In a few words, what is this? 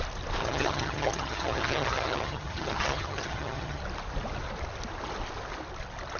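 water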